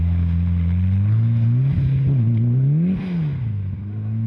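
Mitsubishi Lancer Evolution IX's turbocharged four-cylinder engine revving up and down as the car drifts through snowy corners, its pitch climbing and dropping several times and highest about three seconds in.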